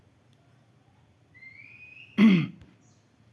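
A man clears his throat once, a short loud burst about three quarters of the way through. It is preceded by a faint, thin rising tone lasting about half a second.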